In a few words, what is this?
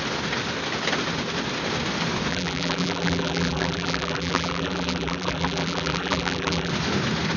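rain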